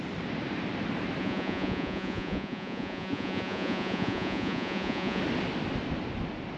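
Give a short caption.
Wind buffeting the microphone.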